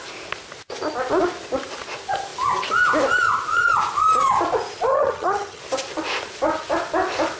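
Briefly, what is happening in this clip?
13-day-old Czechoslovakian wolfdog puppies whimpering and squealing, many short high calls overlapping.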